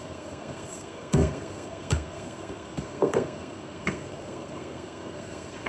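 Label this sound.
rolling pin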